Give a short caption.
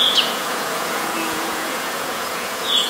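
An insect buzzing.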